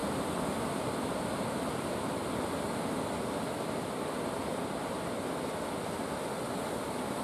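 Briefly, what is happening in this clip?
Steady sea surf: waves breaking and washing in a continuous rushing noise with no separate strokes.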